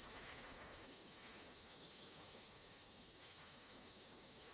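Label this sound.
insects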